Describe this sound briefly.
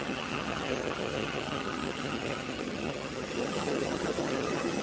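Amphibious duck boat running along with its engine and a rattling, rumbling ride noise.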